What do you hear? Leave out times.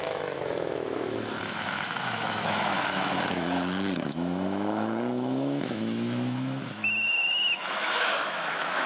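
Rally car engines at full load, revving up in steps through the gears and dropping back on the lift between corners, one car after another. The first car is a Mitsubishi Lancer Evo IX.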